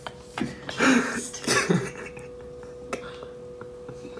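A few short, breathy vocal sounds from a person, like coughs or throat clearing, in the first two seconds, then quiet over a faint steady hum.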